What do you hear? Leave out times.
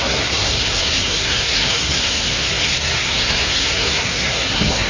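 Steady hissing sizzle of food frying in a pan over a high gas flame.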